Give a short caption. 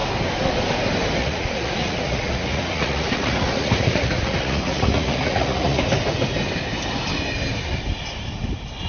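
Engineering train of flat wagons loaded with rails rolling past behind a Class 70 diesel locomotive: wheels rolling on the track.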